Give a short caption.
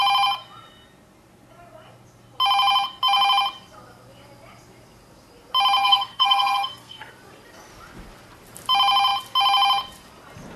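Telephone ringing with a double-ring cadence.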